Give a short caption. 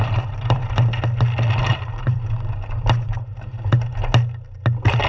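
Wind rushing over a handlebar-mounted GoPro Hero 4 on a moving bicycle, with tyre and road rumble.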